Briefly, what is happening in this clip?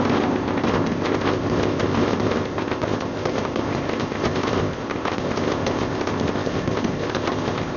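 Aerial fireworks display going off in a rapid, unbroken barrage of bangs and crackles.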